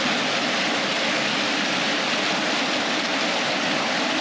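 Muddy river water rushing and churning over rocks close to the microphone: a steady rush with no let-up.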